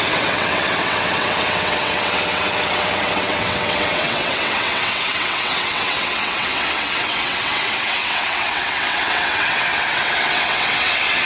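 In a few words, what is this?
cutting torch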